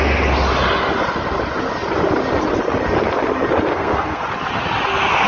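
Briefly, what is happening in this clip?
Road traffic: cars passing one after another on a multi-lane road, their tyre and engine noise swelling and fading several times. Wind rumbles on the microphone underneath.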